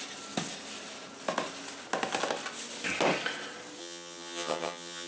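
Knocks and scrapes of a particle-board form being worked down into a length of oven-softened 2-inch PVC pipe: a handful of short, separate sounds, the loudest about three seconds in.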